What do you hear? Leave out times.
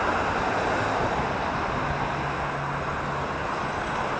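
Steady road traffic noise from cars and a bus running close ahead on a city street, as heard from a moving bicycle: engines and tyres on the road.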